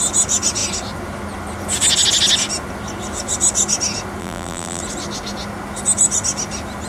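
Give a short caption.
Carolina chickadee nestlings begging inside the nest box.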